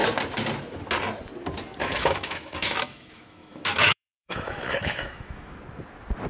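Cutlery and crockery clattering and clinking on a tray in a string of short knocks. After a sudden cut about four seconds in, steady outdoor street rumble with wind on the microphone and a few thumps near the end.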